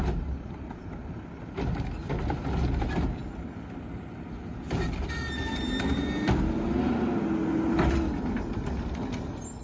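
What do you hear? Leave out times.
Front-loader garbage trucks with automated cart-tipping arms working: the diesel engine runs under load, and carts knock and clank as they are lifted and shaken out over the container.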